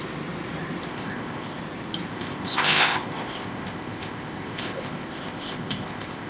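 Wooden rolling pin and hands working dough on a floured wooden rolling board: a few light knocks of wood on wood spread through, and a short louder noise about two and a half seconds in.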